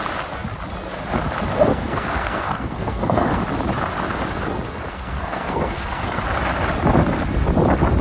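Wind rushing over the microphone of a camera carried by a moving skier, with skis scraping on the snow in short irregular bursts during the last few seconds.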